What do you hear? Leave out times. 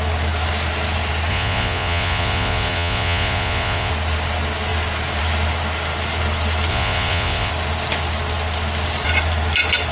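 Pork chops frying in oil with sliced garlic in a pan, a steady sizzle over a low hum.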